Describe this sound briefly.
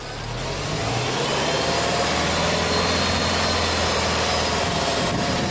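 Subaru Legacy B4 2.0GT spec.B's turbocharged EJ20 flat-four engine idling steadily.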